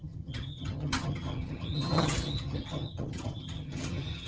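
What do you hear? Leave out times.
Homing pigeons in the loft cooing softly and stirring.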